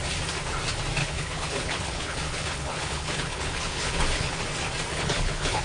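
Cooking oil ladled into a hot non-stick frying pan on a gas burner: a steady hiss with scattered light crackles.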